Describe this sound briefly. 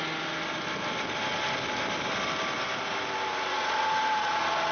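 1975 Evinrude 40 hp two-stroke outboard running steadily, driving the boat under way, with its stripped spark-plug thread freshly repaired.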